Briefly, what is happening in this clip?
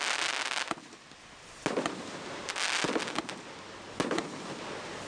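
A 200-shot barrage firework cake (Satanic Desecration) firing.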